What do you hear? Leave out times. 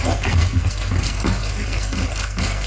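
Hands squishing and turning raw anchovies in a wet spiced marinade in a plastic bowl.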